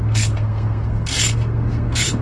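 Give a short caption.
Ratcheting wrench being worked back and forth to tighten a nut on a truck's gear-shift lever: a series of short raspy ratchet strokes, about fifteen in all, coming in irregular clusters.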